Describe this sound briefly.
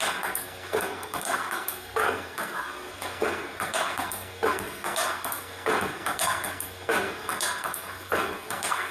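Table tennis balls clicking in a steady, quick rhythm: fed by a ball robot, bouncing on the table and struck with brushed forehand topspin strokes, over and over. A faint low hum runs underneath.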